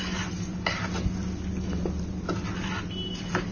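Steel spoon stirring the oily tempering into thick garlic chutney in a stainless steel bowl: irregular scraping strokes with a few light clinks of spoon on bowl.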